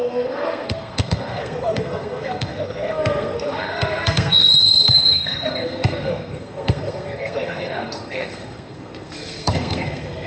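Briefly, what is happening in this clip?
A volleyball bouncing and knocking on a hard gym floor.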